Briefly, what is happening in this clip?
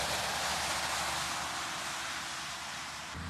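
Motorway traffic: a heavy truck passing at highway speed, its tyre and wind hiss fading away.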